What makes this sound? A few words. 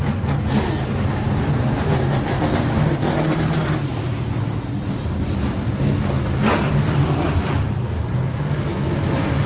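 race car engine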